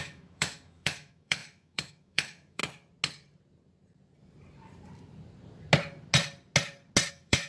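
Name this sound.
wood knocking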